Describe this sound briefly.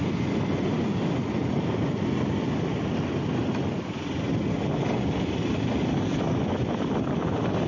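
Motorcycle engine running steadily while being ridden, a continuous rumble with road and wind noise.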